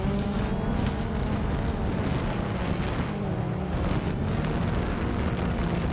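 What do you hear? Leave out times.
Quadcopter drone's motors and propellers whining steadily, heard up close from a camera mounted on the drone.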